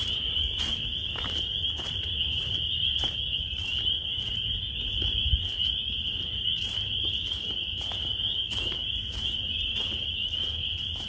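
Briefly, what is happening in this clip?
A chorus of frogs calling in early spring.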